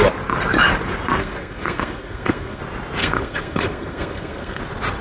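A racket striking a tennis ball on a serve right at the start, then several faint, short pops and clicks scattered through the quiet, typical of tennis balls being hit and bouncing on a hard court.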